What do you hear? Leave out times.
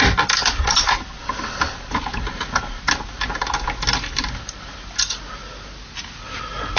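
Irregular sharp clicks and taps of a hand screwdriver with a T10 Torx bit working screws out of the plastic frame of a Nespresso coffee machine's brewing mechanism.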